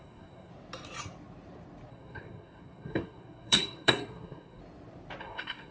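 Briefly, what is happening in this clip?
Glassware being handled: a glass separatory funnel and its glass stopper clinking and knocking, with rubber gloves rubbing on the glass.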